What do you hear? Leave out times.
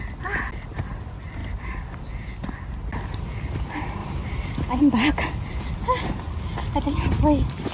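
Footsteps of trail runners climbing stone steps on a forest trail: a steady run of short footfalls.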